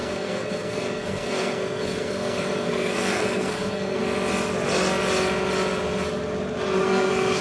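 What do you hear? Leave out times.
Wood lathe running while a turning tool roughs a square wooden blank round.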